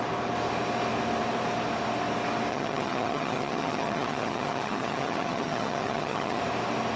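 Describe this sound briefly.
Steady hum of a ventilation or air-conditioning fan, a constant whine over a low drone.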